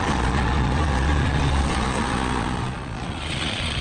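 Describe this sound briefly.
Engine of a small tracked field platform running steadily as it crawls through a wet, harvested rice field.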